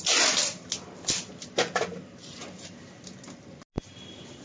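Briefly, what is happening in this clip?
Insulation tape being wrapped by hand around a brazed refrigerant pipe joint at a split air-conditioner indoor unit: scattered crackles and rustles.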